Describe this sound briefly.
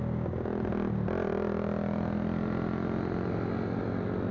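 Motorcycle engine running under way.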